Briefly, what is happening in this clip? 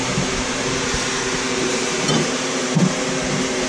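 Steady machine hum with several low steady tones, such as a fan or air-conditioning unit makes, with a few light knocks from glass and ceramic pieces being handled.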